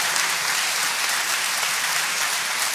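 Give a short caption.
Large theatre audience applauding, dense steady clapping with scattered cheering voices.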